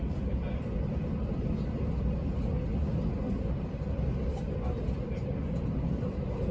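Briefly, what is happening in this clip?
Bombardier Class 387 Electrostar electric multiple unit heard from inside the coach while running at speed: a steady low rumble of wheels on rail, with faint scattered ticks.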